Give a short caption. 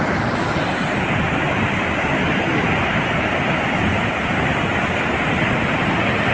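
A large waterfall's white water rushing steadily as it plunges through a rocky gorge into a churning pool: a loud, even rush that does not let up.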